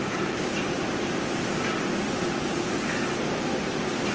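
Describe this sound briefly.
Tritech airless spray gun hissing steadily as it sprays cabinet coating, with a low hum underneath.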